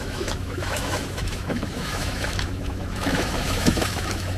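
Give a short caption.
Water splashing as a swimmer strokes up to a Takacat inflatable catamaran tender and pulls himself aboard over its low bow.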